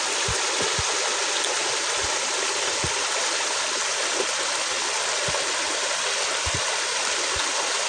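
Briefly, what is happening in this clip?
Shallow rocky stream trickling and splashing over stones in a steady rush of water.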